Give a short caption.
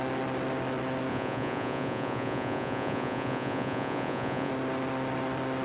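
Radio-controlled tug plane's engine and propeller heard from on board.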